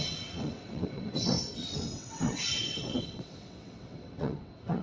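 Passenger train drawing slowly into a station behind a WDP4B diesel locomotive: its steel wheels squeal on the rails as the coaches roll past, with a few sharp knocks near the end, and the sound grows quieter as the train slows.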